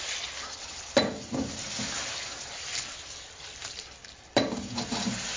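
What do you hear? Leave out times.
Cubed beef sizzling in oil in a steel wok.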